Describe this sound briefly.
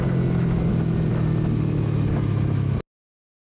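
Motorcycle engine running steadily while riding at around 45–50 km/h, over a rush of wind and road noise.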